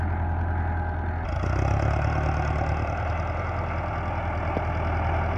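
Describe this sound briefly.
Diesel engine of a Dewan Foton Leopard tractor running steadily under load as it pulls a spring-tine cultivator through the soil.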